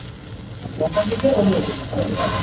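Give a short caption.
Sticks of skewered cheese sizzling in a hot nonstick frying pan.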